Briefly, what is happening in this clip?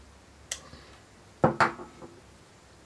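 Screwdriver working the small steel screws in the frame of an Uberti 1851 Colt Navy revolver: a few sparse metallic clicks and taps.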